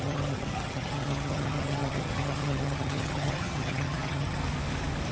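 A low, steady machine hum that holds level throughout.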